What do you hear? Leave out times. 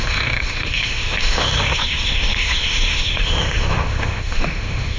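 Orange tabby cat purring close to the microphone, a continuous low rumble with scattered small clicks.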